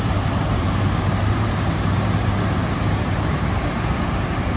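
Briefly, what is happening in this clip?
Ocean surf breaking on a sandy beach: a steady wash of noise with a low hum underneath.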